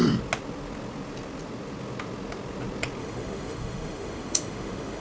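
A brief low bump right at the start, then a few scattered sharp clicks and taps of a screwdriver and small screws on the plastic underside of a Dell laptop being unscrewed.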